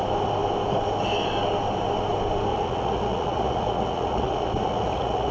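Steady low rumbling background noise with a constant hum underneath.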